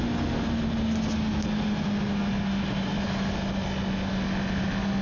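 Motorcycle engine running steadily while cruising, under a steady rush of wind and road noise; its note eases down slightly in the first couple of seconds and then holds even.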